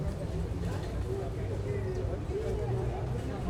berlin, liepschitzallee - square ambience
square near liepschitzalle, gropiusstadt, ambience
Berlin, Germany, 6 August 2011